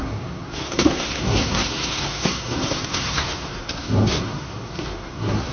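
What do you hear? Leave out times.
Handling noise from a leather handbag and its tissue-paper stuffing: irregular rustling with soft knocks and taps as the bag is rummaged through and set down.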